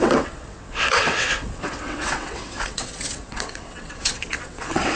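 Handling noises from carrying the RC boat and setting it down on its stand: a string of light knocks and clatters, the loudest about a second in.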